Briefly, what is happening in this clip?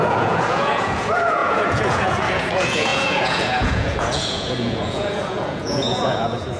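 Volleyball rally in a gymnasium: the ball is struck sharply again and again amid players' and spectators' shouts and chatter in an echoing hall.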